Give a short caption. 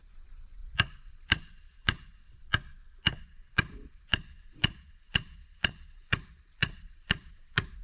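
A hatchet blade chopping into a log to hollow out a wooden trough.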